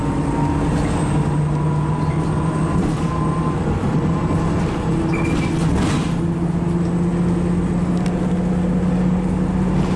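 Bus engine running as the bus drives along, heard from inside the passenger cabin. The steady drone steps up in pitch a couple of times as it picks up speed, with a few short rattles from the body.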